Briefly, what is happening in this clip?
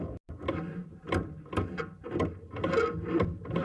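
Sewer inspection camera's push cable being pulled back through the line, with continuous irregular scraping, rubbing and rattling clicks.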